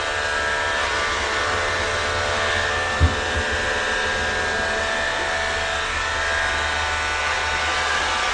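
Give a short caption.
Electric hair clippers running steadily.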